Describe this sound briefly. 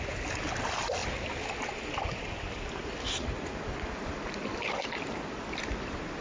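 Shallow river flowing over stones, a faint steady rush, with a few short splashes from a dog wading in the water.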